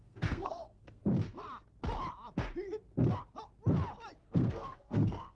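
Martial-arts film fight sound: a fast run of about ten dubbed punch and kick impacts, roughly one and a half a second, mixed with the fighters' sharp shouts and grunts.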